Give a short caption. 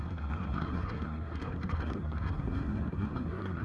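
A bobsleigh's steel runners rumbling and scraping on the ice track at speed, a loud steady roar of noise.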